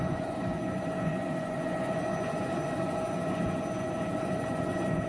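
Helicopter engine and rotor running at flight power as it lifts off and climbs, heard from inside the cabin: a loud steady whine with a constant beating rotor underneath.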